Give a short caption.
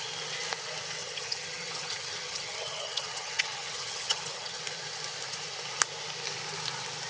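Steady rain falling on forest leaves: a constant hiss with scattered sharp drips striking close by.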